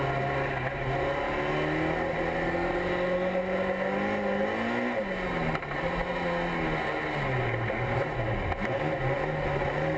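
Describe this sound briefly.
Rallycross car's engine heard from inside the cockpit.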